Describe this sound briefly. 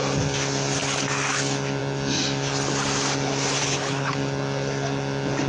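Steady low electrical hum, with brief rustles and scuffs a few times.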